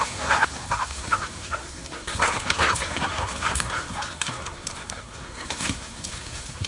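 A dog panting in quick, regular breaths, with a few light crackles from the forest floor.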